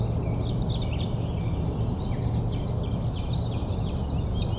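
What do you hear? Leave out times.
Many birds chirping and calling in quick short notes over a steady low rumble.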